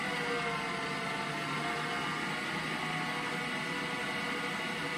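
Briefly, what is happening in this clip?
Michelangelo electric meat grinder running at a steady whine while grinding split peas as the plunger pushes them through.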